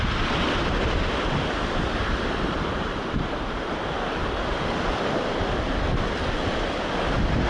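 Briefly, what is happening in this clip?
Sea waves breaking and washing on a beach, a steady surf wash that swells louder every so often. Wind buffets the microphone with gusty rumbling.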